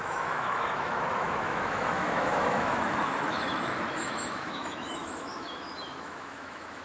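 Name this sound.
birds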